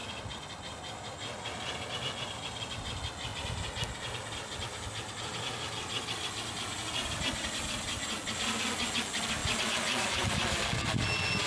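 Electric motors and propellers of an OB-6 Observer hexacopter drone whirring in flight, a steady whine that grows steadily louder as the drone comes overhead.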